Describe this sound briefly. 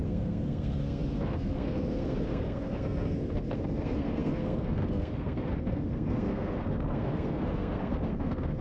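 Wind buffeting the microphone while riding, over the steady running of a Benelli 600i's inline-four engine.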